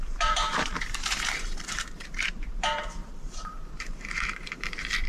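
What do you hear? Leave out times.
Metallic clicks and clinks as a gas cylinder's valve and a small gas burner are handled.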